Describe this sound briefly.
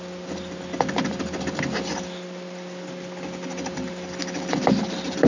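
Hand pick scraping and ticking in the grooves between the cooling fins of a Thomas 600-8 airbrush compressor's metal housing, cleaning out old paint and crust: faint scratching with several sharp clicks, over a faint steady hum.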